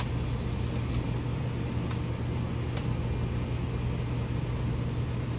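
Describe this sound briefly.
A steady low mechanical hum, with light clicks and taps at irregular intervals as the gauge panel and dash wiring are handled and fitted back into the dash.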